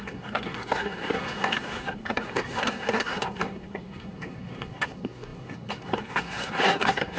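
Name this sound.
packaging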